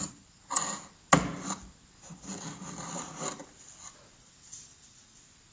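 A rod prodding and scraping at a squirrel's nest of dry grass packed into a tractor's cab frame: irregular knocks of the rod against the metal, the sharpest about a second in, and rustling of the nesting material as it is dragged out.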